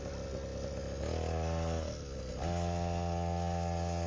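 Engine of a Chinese 50cc XTM Monster kids' quad bike running as it is ridden. Its pitch drops about a second in, sags again around two seconds, then picks up and holds steady at higher revs.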